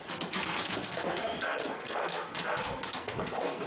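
A dog's claws clicking and skittering quickly on a hard wood floor as it hurries along, a rapid, uneven run of sharp taps.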